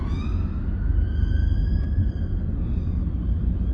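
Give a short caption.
Emergency vehicle siren heard from inside a moving car.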